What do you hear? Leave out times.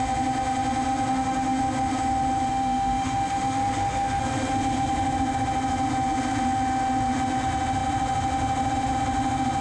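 Model aircraft's motor and propeller running at a steady throttle, heard from the onboard camera as a constant whine, with wind rushing over the microphone.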